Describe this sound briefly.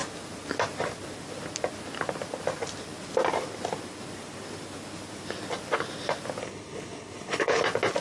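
Handling noise: sparse clicks, taps and light rustles as the camera is moved over a pile of plastic action figures.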